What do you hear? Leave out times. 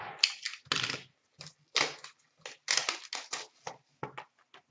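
Cellophane, foil pack wrappers and cardboard of an Upper Deck Artifacts hockey card box being torn open by hand: spells of crinkling and ripping with short pauses between them.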